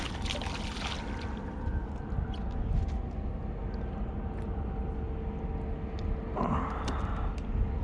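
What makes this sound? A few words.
fish splash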